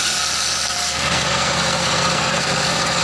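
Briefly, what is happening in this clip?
Stationary single-cylinder diesel engine running steadily, driving a large circular saw blade that rips wooden planks. The hiss of the blade cutting wood sits over the engine's beat and grows and fades several times as boards pass through.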